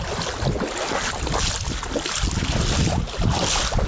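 Wind buffeting the microphone over rushing river water: a steady rushing noise with irregular louder gusts.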